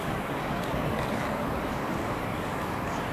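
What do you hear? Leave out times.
An LNER Azuma train running slowly into the station: a steady rumble of wheels on the track.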